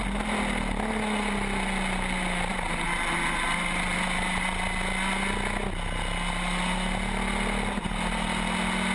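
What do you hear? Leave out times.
Shifter kart's two-stroke engine at full racing pace, its pitch stepping up and down repeatedly as it shifts gears, brakes and accelerates. Heavy wind and road noise on the onboard microphone.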